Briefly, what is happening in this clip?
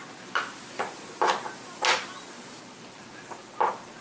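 Small wooden blocks clacking and knocking against each other and a wooden block cart as they are handled and stacked: irregular single knocks.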